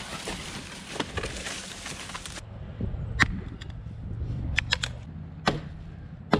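A Fiskars axe chopping into a fallen branch: a few sharp knocks of the blade striking wood, starting about three seconds in, with a quick run of three strikes near the middle. Before the strikes there is a rustling hiss.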